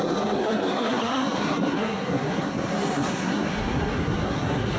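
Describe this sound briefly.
City street traffic: cars and trucks passing with engine and tyre noise.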